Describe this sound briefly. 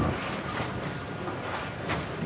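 Bowling alley din: background chatter with several loud thuds and crashes of balls and pins on the lanes.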